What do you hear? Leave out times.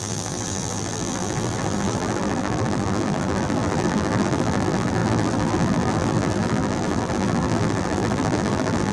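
Heavy diesel engine running steadily at a constant level.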